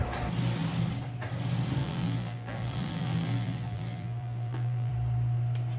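Industrial sewing machine stitching trim onto fabric, its motor humming steadily. The stitching stops about three and a half seconds in while the motor keeps running.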